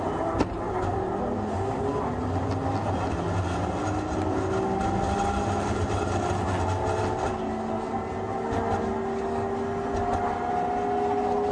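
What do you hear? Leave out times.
Hankai Tramway Type 351 tram running under power.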